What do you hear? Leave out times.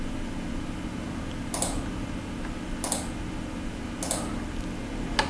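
Computer mouse clicking.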